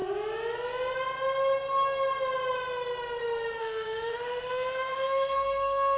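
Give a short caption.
Elektror S3B high-tone motor siren, an old factory air-raid siren, wailing.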